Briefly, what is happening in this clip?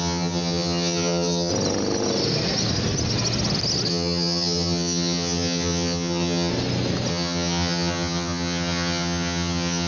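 Steady road traffic, motorcycles and cars going by.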